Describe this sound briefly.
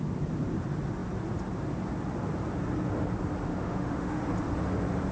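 Space Shuttle orbiter Endeavour rolling out on its main landing gear with its drag chute deployed: a steady rumbling noise with a faint low hum.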